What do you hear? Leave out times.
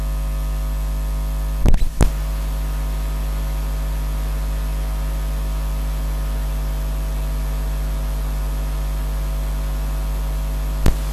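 Steady electrical mains hum with a low drone from the audio feed.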